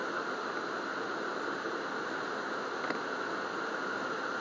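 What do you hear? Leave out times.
R179 subway train running on elevated track, heard from inside the rear car.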